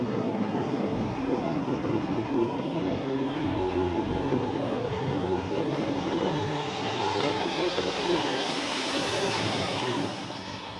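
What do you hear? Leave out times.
Pulling tractor's engine running hard and loud.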